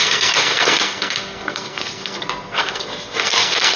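Plastic bag and folded paper instruction sheet crinkling and rustling as they are handled and unfolded. The crackles come irregularly, busiest at the start and again near the end.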